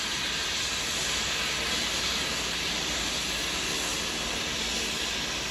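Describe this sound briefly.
Engines of a small turboprop plane running at takeoff power.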